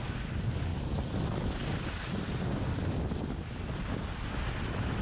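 Wind rushing and buffeting over a head-mounted GoPro Hero5's microphone at skiing speed, a loud, steady rumble, with skis hissing and scraping over packed snow underneath.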